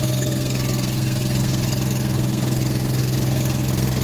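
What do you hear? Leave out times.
Outrigger boat (bangka) engine running steadily while under way, a loud even hum that holds one pitch throughout, with a hiss of water and wind over it.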